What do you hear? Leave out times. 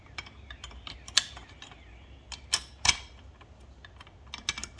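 Scattered light metallic clicks and clinks of the steel parts of a Jeep CJ7 emergency brake assembly being handled and pressed together by hand while a small spring is worked into place.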